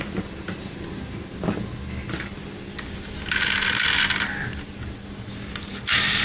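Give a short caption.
Hands handling a diecast model car, with small clicks and taps from its metal and plastic parts.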